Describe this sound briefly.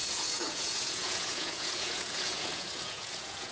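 Spice paste sizzling as it fries in oil in an iron kadai, with a metal spatula scraping and stirring now and then.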